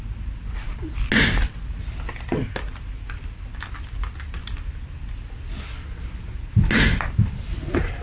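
Two hard hammer blows, about five and a half seconds apart, on a block of Smooth-On Task 12 tooling resin lying on cardboard over tarmac. The strikes are sharp and loud, with light clicks and handling rustle between them.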